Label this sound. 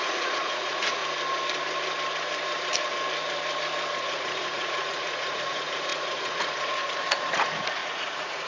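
car engine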